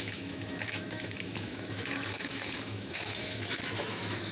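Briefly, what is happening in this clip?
Semolina in a hot steel kadhai: scattered light clicks and crackles over a faint hiss.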